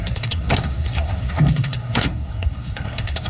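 Torque wrench ratcheting on a Jeep Wrangler JK front driveshaft bolt as it is tightened to 150 foot-pounds: quick runs of small metal clicks, with a louder clunk about one and a half seconds in.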